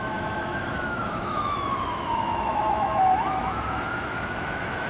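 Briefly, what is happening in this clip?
Ambulance siren on a slow wail.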